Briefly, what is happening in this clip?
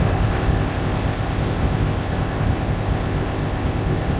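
Car engine running steadily at low speed, heard from inside the cabin.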